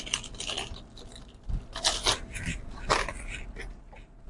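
Clear plastic packaging sleeve crinkling and rustling in short bursts as a card is pulled out of it.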